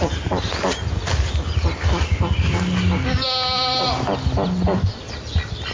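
One drawn-out call from a farm animal, held at a steady pitch for under a second about halfway through, among scattered rustles and crunches of dry leaves underfoot.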